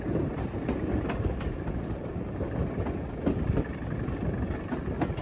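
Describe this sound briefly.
A diesel-hauled heritage train heard from an open carriage window.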